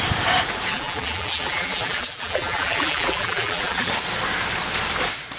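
Insects keeping up a steady high-pitched drone, starting about a second in and cutting off abruptly about five seconds in.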